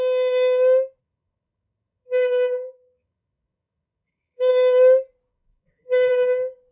Metal Gate Squeak
Squeak Squeak!
(I’m a student and would love to upgrade my audio gear, so if you like/download any of my audio then that would be greatly appreciated! No worries if not).
Looking for more audio?
gate, metal, metal-gate, squeak, squeaky, squeek, squeeky